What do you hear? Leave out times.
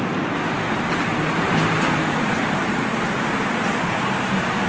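City street traffic: a steady wash of passing cars.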